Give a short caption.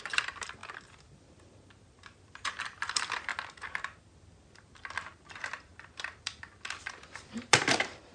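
Small diecast toy cars clinking and clattering against one another and a plastic storage bin as they are rummaged through, in several bursts of rapid clicks.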